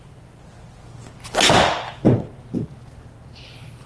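A Titleist T150 iron striking a golf ball in a small simulator bay: one sharp, loud crack of impact with a short ring, followed by two softer knocks about half a second apart.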